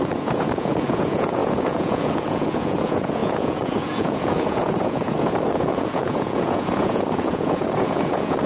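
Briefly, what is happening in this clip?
Motorboat under way at speed: its engine and churning wake make a steady noise, with wind buffeting the microphone.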